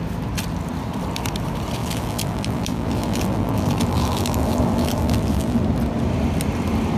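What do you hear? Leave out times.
Steady low rumble of outdoor background noise.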